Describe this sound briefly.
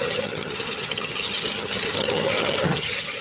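Brushless electric R/C monster trucks racing over a dirt track: a steady rushing noise of motors and tyres.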